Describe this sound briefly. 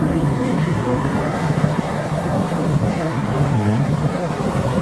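Hose-fed hand-held gas roofing torch burning steadily, its flame heating and softening the rubber roofing at a seam.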